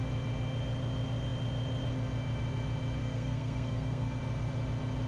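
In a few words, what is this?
truck engine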